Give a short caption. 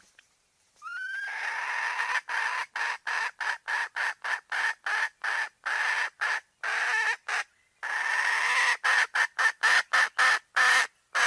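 Domestic hens clucking.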